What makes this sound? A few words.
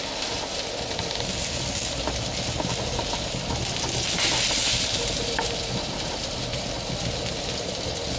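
grill fire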